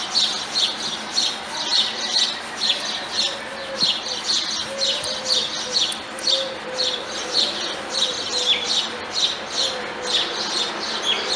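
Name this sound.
brush scrubbing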